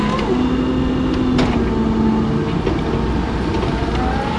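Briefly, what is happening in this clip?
Raymond 20-R30TT 24-volt electric stand-up reach truck driving about: its electric drive whines up and down in pitch as it speeds up and slows, over a steady low hum that shifts pitch a few times.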